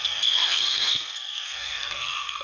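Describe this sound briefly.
Handheld electric cutter machine with a toothed wood blade, whining as it cuts through a wooden plank. The first cuts are several short stretches that start and stop abruptly.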